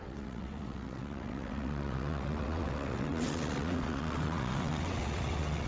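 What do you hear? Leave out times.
A motor vehicle driving past on the road.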